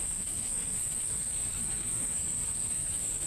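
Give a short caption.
Steady high-pitched insect chorus.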